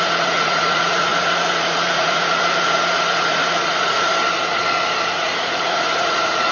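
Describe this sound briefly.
Hair dryer running steadily on one setting.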